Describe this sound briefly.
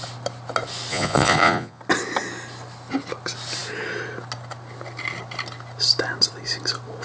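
Model starship and its display stand being handled and fitted together close to the microphone: small scattered clicks and taps.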